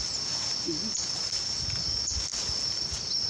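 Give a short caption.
Insects droning in the surrounding forest: a steady high-pitched buzz.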